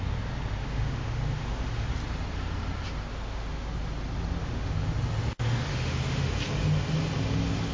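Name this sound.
car engine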